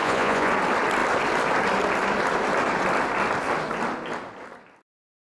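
Crowd applauding, a dense patter of many hands clapping that fades out about four and a half seconds in and ends in silence.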